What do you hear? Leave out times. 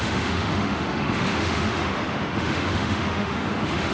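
Tank cars of a crude oil unit train rolling past at trackside.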